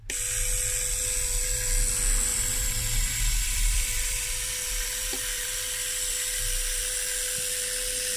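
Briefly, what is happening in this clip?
Small H0f-scale model locomotive's motor and gearing running.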